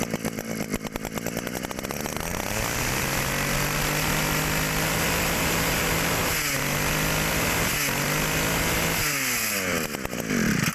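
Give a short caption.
Hitachi CG24E 24cc two-stroke brush cutter engine running.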